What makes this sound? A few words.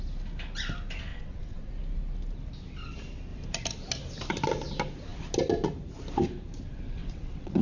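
food chopper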